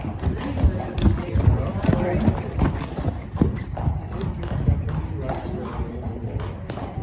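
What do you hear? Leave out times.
Hoofbeats of a horse moving over arena sand: a continuing run of dull low thuds.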